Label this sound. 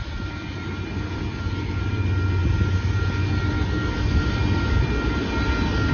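train horn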